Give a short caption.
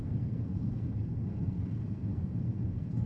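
Cabin noise of a Boeing 787-9 under takeoff power: its GE GEnx engines and the airflow making a loud, steady, deep rush as it rolls, lifts off and climbs.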